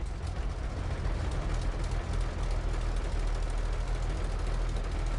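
Rolls-Royce Merlin XX V12 aero engine catching right at the start and settling into a steady, rapid-firing run with its propeller turning, on its first start after a rebuild.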